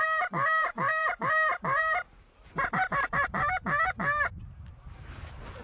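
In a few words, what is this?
goose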